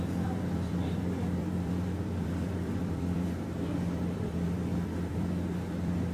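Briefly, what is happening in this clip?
Steady low hum over faint background noise, with no distinct events.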